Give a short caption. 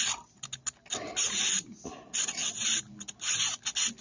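Small plastic wind-up hamster-wheel toy being turned and worked in the fingers: a string of short, irregular scratchy rasps of plastic rubbing against plastic, the wheel not spinning on its own.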